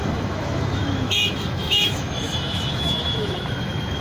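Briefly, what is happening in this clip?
Street traffic: a steady rumble of engines.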